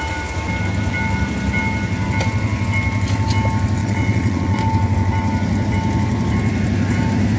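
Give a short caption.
Railway level-crossing warning alarm sounding in a steady repeating pattern.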